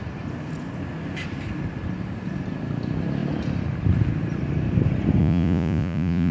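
Diesel locomotive engines rumbling as the train approaches, growing louder from about two and a half seconds in; the locomotives are EMD G22U units with twelve-cylinder two-stroke 645 diesels.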